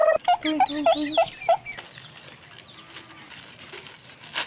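Domestic chicken calling: a loud held note cuts off just after the start, followed by about five quick clucks. After that it is quiet apart from faint crinkles, with a short tap near the end.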